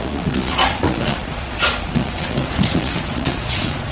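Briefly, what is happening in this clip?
Two small dogs play-fighting, with short growls and yips over and over and scuffling on the floor.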